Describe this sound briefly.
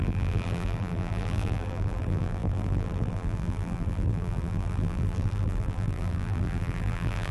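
Car driving at road speed: a steady, loud low rumble of road and wind noise.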